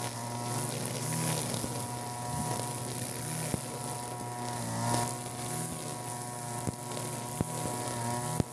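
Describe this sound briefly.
EUROPA HILT EH4300 (TB43) two-stroke brush cutter running at high revs, its nylon trimmer line whipping through overgrown grass: a steady buzz over a hiss, with small changes in engine speed now and then.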